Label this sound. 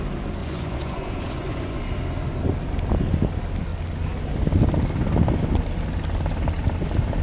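helicopter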